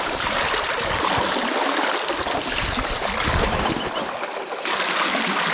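Wind buffeting the microphone in irregular low gusts over choppy, lapping water.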